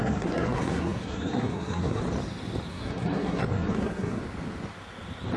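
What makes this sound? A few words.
wind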